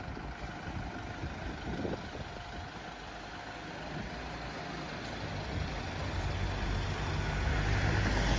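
Low engine rumble of a motor vehicle in city street traffic, building up through the second half and easing slightly near the end.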